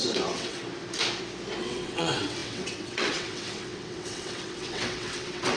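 Light clacks and knocks of whiteboard markers and other small objects being handled at the board's tray, five or so separate hits a second or so apart.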